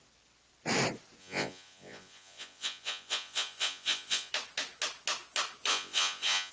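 Light, quick taps of a claw hammer driving a small tack nail through fabric into a wooden canvas stretcher, about four a second for some four seconds and growing slowly louder.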